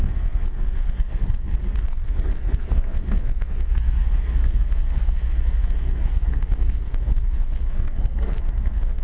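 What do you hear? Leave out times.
Engine and road noise heard inside a vehicle's cab on a rough dirt road: a steady low rumble with scattered small knocks and rattles from the bumps.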